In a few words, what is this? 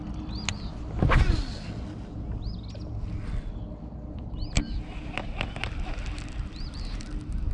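bird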